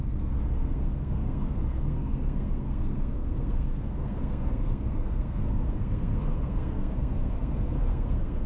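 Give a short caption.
Steady road and engine noise heard inside a moving car's cabin while driving along at road speed: an even, low-pitched noise of tyres on asphalt and the engine.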